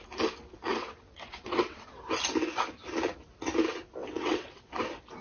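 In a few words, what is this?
chewing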